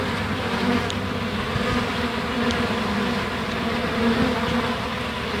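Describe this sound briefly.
Honeybees buzzing at a hive entrance as workers fly in and out, a faint steady hum.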